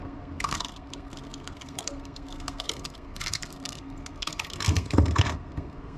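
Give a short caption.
Metal scraper blade scraping across a 3D printer's build plate and under a freshly printed plastic part, with irregular clicks and crunches as the piece is prised free.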